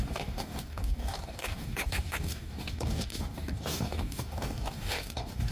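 Hooves of several Friesian horses walking on a concrete yard: irregular clip-clop steps.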